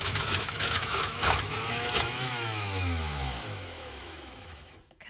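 Electric centrifugal juicer running at full speed, loud and rough as its motor works hard on celery and other produce. About two seconds in it is switched off, and the motor and spinning basket wind down with a falling pitch.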